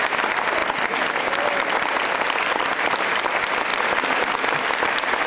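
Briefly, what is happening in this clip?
Large audience applauding: a dense, steady run of many hands clapping.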